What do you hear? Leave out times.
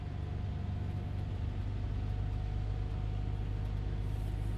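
Volvo 8900LE city bus driving, heard from inside the passenger cabin.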